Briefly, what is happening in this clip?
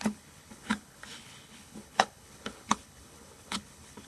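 Several homemade slimes being kneaded and mixed together by hand, giving irregular sharp clicks and small pops.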